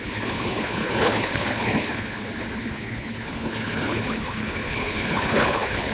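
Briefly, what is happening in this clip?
Small sea waves washing onto the shore.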